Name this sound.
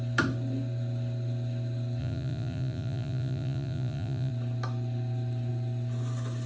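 knife sharpener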